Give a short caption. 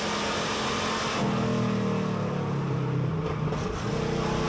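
Street stock race car engine heard from inside the cockpit at racing speed. The revs climb steadily.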